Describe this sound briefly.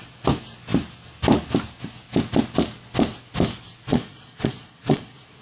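Dry-erase marker writing on a whiteboard.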